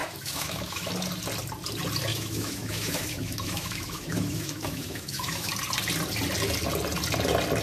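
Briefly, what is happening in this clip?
Tap water running into a stainless-steel sink while raw chicken pieces are rinsed and rubbed by hand over a plastic bowl.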